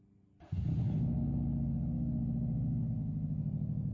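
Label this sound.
car engine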